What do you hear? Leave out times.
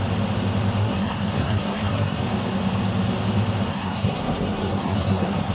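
A steady, unchanging low mechanical hum at one constant pitch, with no starts, stops or changes.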